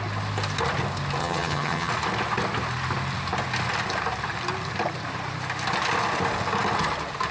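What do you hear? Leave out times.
Bulldozer's diesel engine running under load while pushing dirt, with many sharp cracks and knocks over the engine note.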